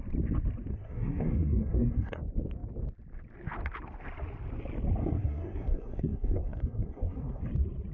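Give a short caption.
Muffled underwater water noise in a swimming pool: churning and bubbling from swimmers moving, with dull knocks against the camera, heard from a camera held below the surface.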